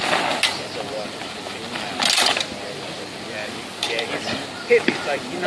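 Steel rapier blades clashing: a couple of sharp clicks at the start, then a loud, rapid rattle of several strikes a little over one and a half seconds in. Voices follow near the end.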